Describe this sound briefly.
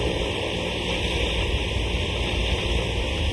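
Steady hiss with a low rumble underneath, even throughout, with no distinct events.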